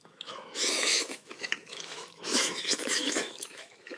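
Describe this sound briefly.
A person eating with loud chewing, biting and smacking in a dense, fast run of wet clicks. It starts with a few separate clicks.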